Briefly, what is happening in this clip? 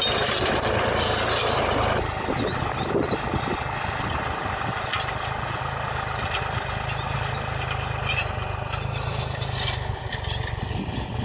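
Deutz-Fahr tractor's diesel engine running under load as it pulls a disc plough through hard soil, a steady low drone.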